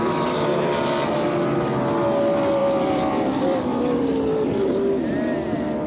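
Racing powerboat engine running at high speed across the water, a steady loud drone. Its pitch falls a little past the middle and rises again near the end.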